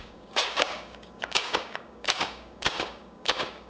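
Cordless drill's electric motor switched on in about nine short, sharp, irregular bursts while its chuck is held fast by hand. It gives a brief high whine each time, standing in for the motor of a jammed garbage disposal that is powered but cannot turn.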